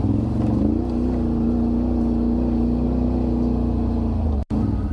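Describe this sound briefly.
Quad bike (ATV) engine running close by, its pitch rising and falling again and again with the throttle.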